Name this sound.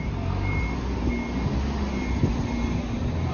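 back-up alarm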